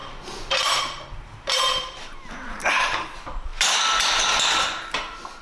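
A set of seated barbell presses in a power rack: sharp, forceful breaths about once a second with each rep, and metal clanks and rattles from the loaded bar and rack. The longest breath comes about two-thirds of the way in.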